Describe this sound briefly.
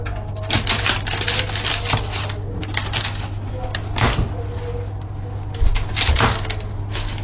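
A baguette being handled and torn.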